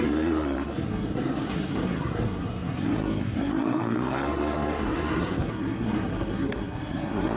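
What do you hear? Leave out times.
Dirt bike engine revving up and down over and over as the rider accelerates, shifts and backs off.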